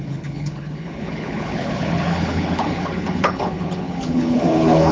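An engine running and growing louder toward the end, with a single sharp metallic clink about three and a half seconds in, as a steel gear is set into a lathe chuck.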